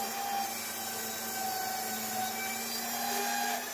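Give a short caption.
Table saw ripping a length of old timber, the motor whining under load.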